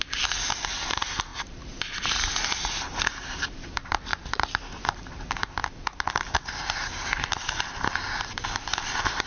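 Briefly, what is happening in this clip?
Long acrylic nails tapping and scratching on the front cover of an eyeshadow palette: a dense, rapid run of clicks and scrapes with a few brief pauses.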